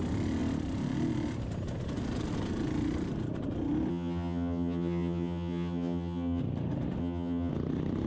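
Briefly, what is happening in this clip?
Off-road dirt bike engine running on a trail ride, its note rising and falling with the throttle.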